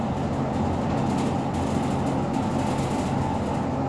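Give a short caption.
Fujitec passenger lift car travelling down many floors, heard from inside the car: a steady hum and rumble of the car in motion.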